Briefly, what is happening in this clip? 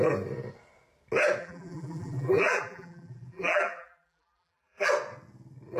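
A dog vocalizing at the camera.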